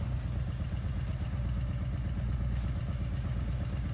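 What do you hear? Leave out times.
Harley-Davidson CVO Street Glide's Milwaukee-Eight 117 V-twin idling steadily with a deep, even note.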